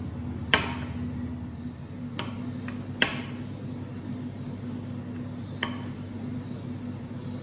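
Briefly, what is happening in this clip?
Metal spoon clinking a handful of times against a bowl of melted chocolate as it is lifted, poured from and stirred.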